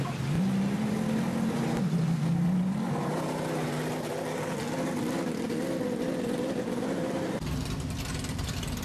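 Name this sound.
drag racing engine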